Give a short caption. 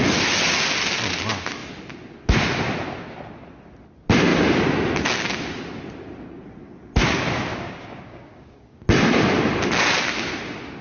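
Boom Wow 'Malice' 10-shot 500-gram fireworks cake firing its crackle shells.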